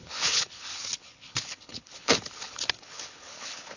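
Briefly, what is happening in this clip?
A cardboard shipping box being opened by hand: packing tape ripping, cardboard flaps tearing and creaking, and crumpled newspaper packing rustling.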